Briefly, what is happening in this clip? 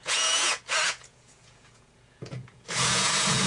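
Cordless drill boring out the hole in a cast brass pipe elbow with a 9/64 bit.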